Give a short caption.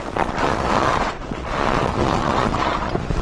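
Skis scraping and carving down groomed, packed snow, with wind rushing over the camera microphone; the rush rises and falls in waves through the run.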